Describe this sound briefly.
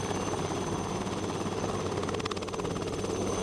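Helicopter hovering low overhead with a fertiliser spreader bin slung beneath it: fast, steady rotor chop with a constant high whine over it.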